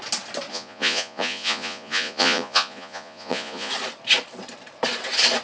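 A metal trowel scraping and stirring wet floor-patch compound on a particle-board subfloor, in short, irregular strokes about twice a second.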